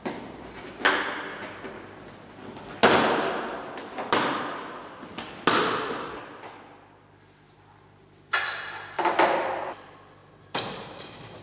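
Sharp clacks and knocks from an old fluorescent tube ceiling fixture being handled and opened up, about seven hits spread irregularly, each ringing and echoing briefly.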